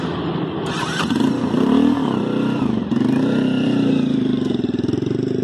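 Motorcycle engine of a Hayabusa-styled replica bike revving, its pitch climbing and dropping several times, then fading near the end.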